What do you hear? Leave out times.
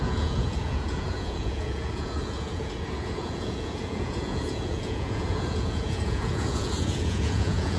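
Union Pacific freight cars (covered hoppers and tank cars) rolling past at a crossing: a steady low rumble of wheels on rail with rhythmic clatter and some wheel squeal. The grade-crossing bells ring throughout.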